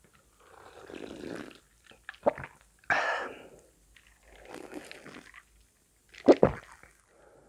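A person sipping and gulping iced cola from a glass close to the microphone, with swallows and breathy exhales between sips. The loudest gulps come about six and a half seconds in.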